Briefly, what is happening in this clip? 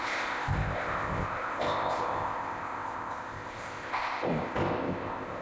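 Ice hockey play on the rink: skate blades scraping and carving on the ice under a steady noise, with several sharp knocks and thuds of sticks, puck and bodies against the boards.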